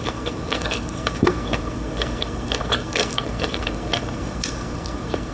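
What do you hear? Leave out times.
Close-miked chewing and biting while eating spicy papaya salad and grilled chicken wings: soft wet mouth clicks and small crunches.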